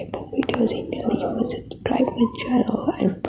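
Speech only: a voice talking softly, close to a whisper, with the words not clear.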